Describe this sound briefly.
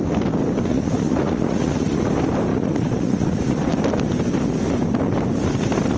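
Wind buffeting an action camera's microphone aboard an offshore powerboat running flat out through rough water, a steady, dense rush with the boat's engines and hull spray beneath it.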